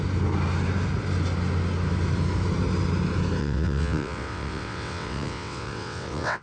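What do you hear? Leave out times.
Heavy diesel truck engine running steadily.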